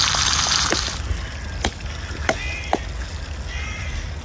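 Frying sizzle that stops abruptly a little over half a second in, along with four sharp chopping blows at uneven intervals, the last two loudest.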